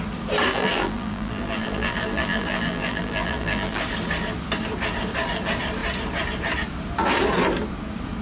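Large spoon stirring and scraping a thick cheese-and-cream sauce around a small saucepan, with two louder scrapes, one about half a second in and another about seven seconds in.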